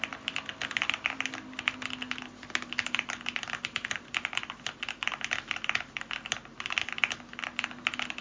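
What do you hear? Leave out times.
Fast, continuous typing on a custom Tofu 60 mechanical keyboard with lubed and filmed Gateron Milky Yellow linear switches on a polycarbonate plate, with a tape-modded PCB and no foam.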